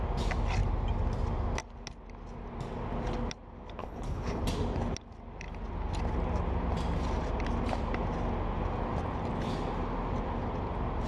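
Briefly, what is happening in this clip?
Steady low mechanical hum in a rail yard, with frequent sharp clicks and knocks from a firefighter's gear while walking. The overall sound drops off suddenly a few times and swells back up.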